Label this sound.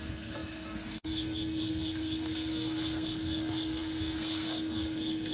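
cricket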